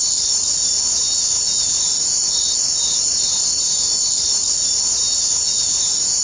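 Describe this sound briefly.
Crickets chirping in a dense, unbroken, high-pitched chorus.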